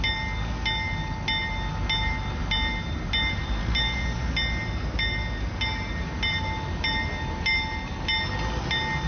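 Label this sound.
railroad bell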